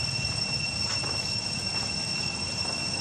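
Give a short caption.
Insects chirring with a steady, even, high-pitched tone that never changes pitch, over a low background rumble.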